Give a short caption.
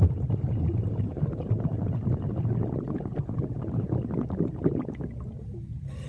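A diver breathing, heard underwater.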